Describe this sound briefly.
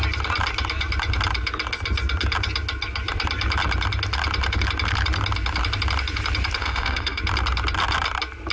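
Wind buffeting the microphone of a camera mounted on a road bicycle, with steady rattling and jolting from the mount as the bike rolls over a rough mountain road.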